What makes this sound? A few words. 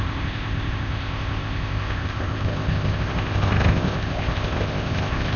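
tractor engine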